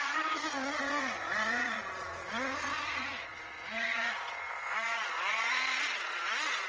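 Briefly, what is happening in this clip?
Small nitro (glow-fuel) engine of a Redcat Racing RC buggy running. Its pitch rises and falls over and over as the throttle is worked.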